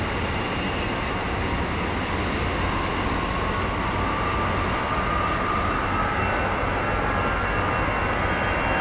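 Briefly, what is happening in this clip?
Airbus A320-family airliner's jet engines running on the runway with a steady rumble.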